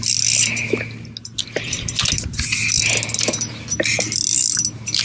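Soft handling clicks and rustles of a spinning rod and reel being readied for a cast, over a steady low hum. There is one sharper click about two seconds in.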